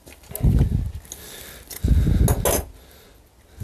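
Metal hand tools being handled and slid into a nylon tool pouch: muffled knocks, with a couple of sharp metallic clinks a little after two and a half seconds in.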